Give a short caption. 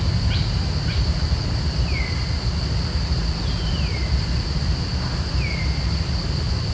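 Outdoor insect chorus: a steady high-pitched drone over a low rumble.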